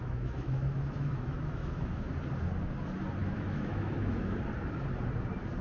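Steady low rumble of road traffic on a city street, with no distinct single event.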